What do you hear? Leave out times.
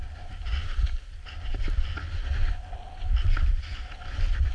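Wind buffeting an action camera's microphone while skiing downhill, over the hiss and scrape of skis sliding and carving on packed snow.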